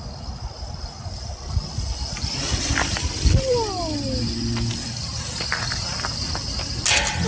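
Traxxas Alias quadcopter's motors buzzing high-pitched in flight over a low rumble. A short falling voice-like sound comes about three and a half seconds in, and a sharp click and another falling voice-like sound come near the end.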